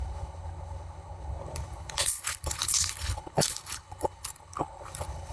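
Plastic sequin confetti poured into a tray of slime, a burst of crackly clicking and rattling about one and a half seconds in that lasts about a second and a half, followed by a few scattered soft clicks as the slime is handled.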